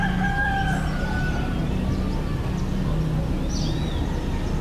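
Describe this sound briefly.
Roosters crowing at dawn, a few times across the stretch, with other birds calling in short chirps.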